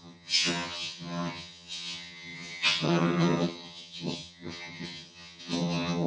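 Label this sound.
dog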